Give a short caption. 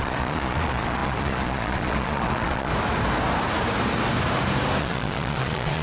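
Road traffic on a city street.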